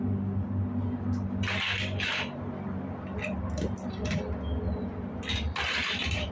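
Plastic building-block pieces being handled: scattered light clicks, with two louder short rattling scrapes, about two seconds in and again about six seconds in.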